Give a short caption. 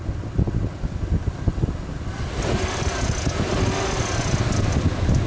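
Ford 4.6L V8 idling, its serpentine belt running on a wobbling harmonic balancer whose rubber insert has worked out: the owner takes this for the cause of the belt chirp.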